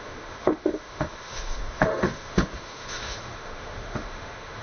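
Handling knocks and clunks of a large electric contact grill being set out and its hinged plates moved: about eight sharp, irregular knocks, with brief rustles between them.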